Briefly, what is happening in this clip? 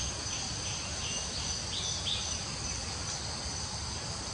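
Forest ambience of birds and insects.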